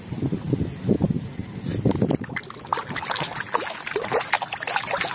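Muddy water sloshing and trickling in a plastic basin as a plastic toy gun is swished and rinsed by hand. Irregular splashes and drips, busier in the second half.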